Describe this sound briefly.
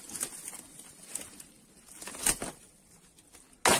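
Dry dead twigs and brush rustling and snapping as they are pulled and broken by hand.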